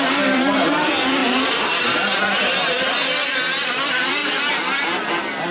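Several 1/5-scale gas RC trucks' small two-stroke engines revving and easing off over one another as they race, their pitches rising and falling.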